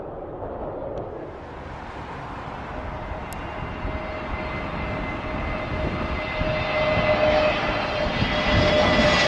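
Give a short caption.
British Airways Airbus A320neo twin-engine jet airliner passing low overhead on final approach.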